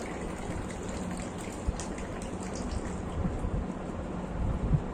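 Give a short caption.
Water poured in a thin stream from a stainless steel bowl into a steel tumbler, splashing steadily.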